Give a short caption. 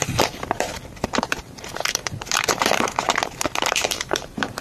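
Cardboard box being opened and unpacked by hand: handling and tearing of the cardboard and tape.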